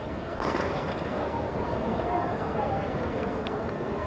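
A single sharp bang from a starting gun firing to start a foot race, about half a second in, followed by a steady outdoor background.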